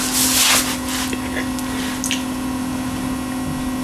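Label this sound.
electrical hum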